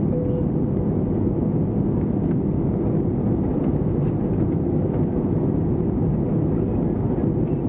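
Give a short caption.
Steady cabin noise of a jet airliner in flight: an even, low rumble of engines and rushing air heard from a window seat, with a faint steady hum running through it.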